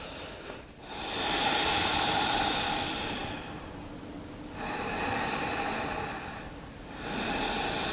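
A woman breathing slowly and deeply: three long, even breaths rise and fall one after another, starting about one and a half seconds in. It is the calm, paced breathing of a seated relaxation.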